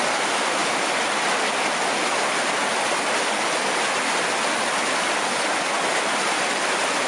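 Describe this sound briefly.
Fast river water rushing steadily over rocky riffles and small rapids.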